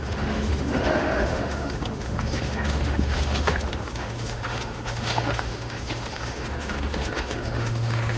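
Footsteps of a person walking on a packed dirt trail, landing about once a second, over a steady low rumble.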